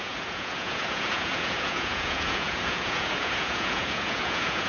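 Steady rain falling, a continuous even hiss that grows slightly louder as the rain picks up.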